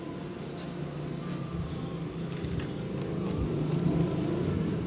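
Steady low mechanical hum of a workroom background, with a few faint clicks as the micro USB connector and multimeter test leads are handled.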